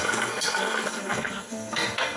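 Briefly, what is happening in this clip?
Metal clicks and clanks of espresso preparation: a portafilter being tamped, handled and locked into the espresso machine's group head.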